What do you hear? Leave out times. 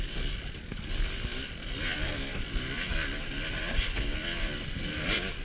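Off-road motorcycle engine revving up and down over and over as it is ridden, with clattering knocks mixed in.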